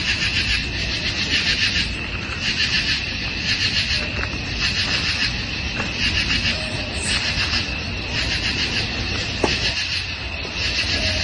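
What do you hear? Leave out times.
Night insect chorus.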